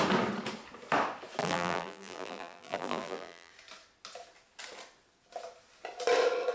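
Plastic storage totes and their lids being handled and set down, with a few sharp knocks in the first two seconds, then lighter clinks and clatter as jars and small containers go into a plastic tote.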